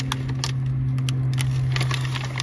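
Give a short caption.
Paint-coated newspaper masking crinkling and crackling in irregular bursts as it is peeled off a brake caliper by hand. A steady low hum runs underneath.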